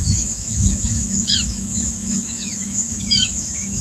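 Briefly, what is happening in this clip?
Steady high-pitched chirring of crickets, with a few faint bird chirps.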